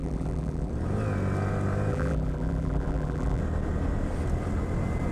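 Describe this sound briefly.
Yamaha R15 V3's 155 cc single-cylinder engine running at road speed.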